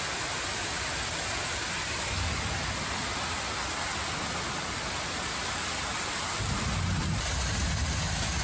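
Heavy rain pouring steadily. A low rumble swells up about six seconds in and lasts a couple of seconds.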